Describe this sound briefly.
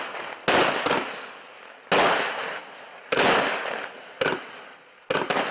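Category 4 colour mine to pastel crossette firework firing shot after shot.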